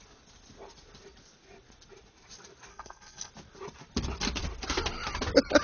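A dog giving a few short whimpers near the end, over a stretch of noise that starts about two-thirds of the way in.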